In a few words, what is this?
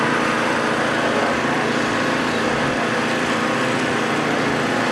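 engine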